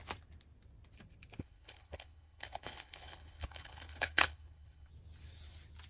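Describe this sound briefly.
Clear plastic wrapping being torn and peeled off an Apple Pencil box, a run of sharp crackles and rips.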